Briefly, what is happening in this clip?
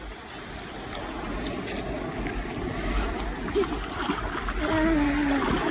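Sea water sloshing and splashing around someone wading into the sea, over the wash of waves, growing louder as they go deeper.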